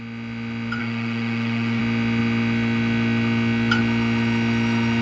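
Steady low hum made of several held pitches, swelling in over the first two seconds. Two faint ticks come about a second in and again near four seconds.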